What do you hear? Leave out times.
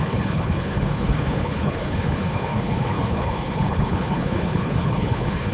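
Rubber extrusion and vulcanization line running.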